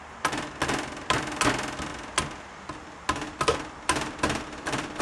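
Repeated sharp knocks, irregular but about two to three a second, as the transmission's second brake piston is tapped down into its bore with a red-handled tool to seat it.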